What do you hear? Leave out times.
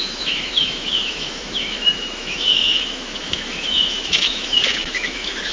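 Songbirds chirping and singing outdoors, many short overlapping calls throughout.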